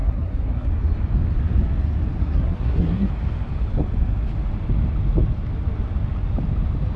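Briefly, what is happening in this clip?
Wind buffeting the camera microphone: a steady, loud low rumble.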